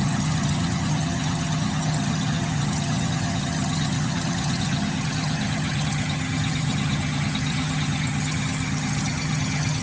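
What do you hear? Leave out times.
A Hawker Hurricane Mk.I's Rolls-Royce Merlin III V12 aero engine idling on the ground, with a steady, even beat.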